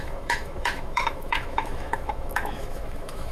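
A wooden spoon stirring chili in an enameled Dutch oven, knocking against the pot several times a second. The knocks stop about two and a half seconds in.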